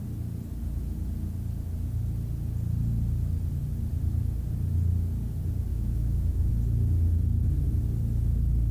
Warren Landing Rd, Garrison, NY, USA - Tree hollow
The drone sound of an airplane captured inside of a tree hollow.